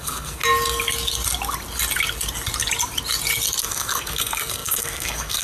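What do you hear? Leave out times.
A wooden spoon stirring soy-sauce brine in a glass bowl to dissolve the sugar: irregular scrapes and taps of the spoon against the glass and the liquid sloshing.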